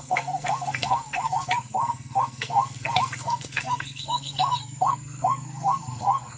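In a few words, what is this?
bird call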